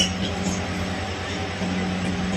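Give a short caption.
Close-up eating sounds: chewing fried fish picked off the bone by hand and biting into raw green chilies.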